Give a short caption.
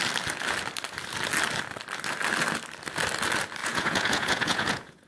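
A crinkly plastic snack bag being handled and shaken while popcorn is poured from it into a plastic tub. It comes in bursts with short pauses between them.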